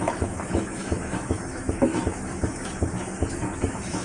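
Metal spoon stirring a thick, simmering spinach-and-corn gravy in a steel pan, with soft irregular taps and plops several times a second.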